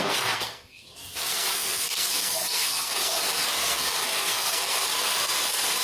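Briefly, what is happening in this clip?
A few knocks from hands working in a small stainless-steel pot.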